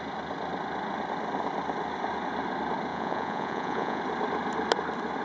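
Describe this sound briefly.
The three radial piston engines of a Junkers Ju 52 run at low power as it taxis.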